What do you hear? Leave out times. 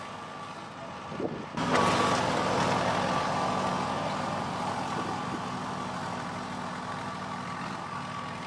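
Mini tractor engine running steadily under load while it pulls a moldboard plow through soil.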